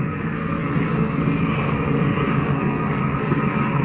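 OceanJet 5 fast ferry's diesel engines running steadily, heard close beside the hull: a constant, loud hum with several steady tones.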